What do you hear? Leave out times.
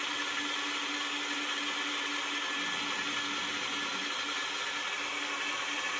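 Electric stainless-steel meat grinder running steadily as it grinds raw meat, its motor giving a constant hum with one steady tone.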